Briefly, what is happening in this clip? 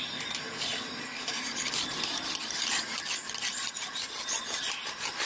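Lansky sharpening hone stroked rapidly back and forth along a clamped knife edge, a continuous scraping rasp of abrasive stone on steel.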